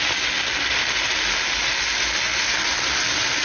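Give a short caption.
Beef tenderloin steaks sizzling steadily in a hot ridged grill pan with olive oil, the steaks being seared on their edges.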